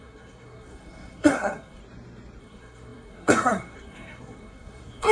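House cat giving three short, squeaky meows about two seconds apart, the last one rising then falling in pitch.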